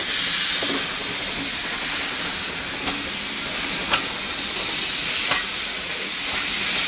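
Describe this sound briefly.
Steam-hauled train heard from a coach window as it runs along.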